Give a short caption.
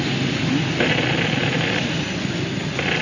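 A steady low engine-like rumble.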